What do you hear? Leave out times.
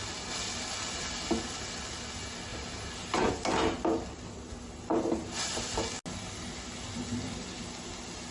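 Chopped mustard greens frying in a coated wok while a wooden spatula stirs and scrapes them against the pan, over a steady sizzle.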